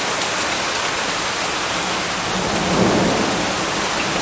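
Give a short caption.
Steady heavy rain falling.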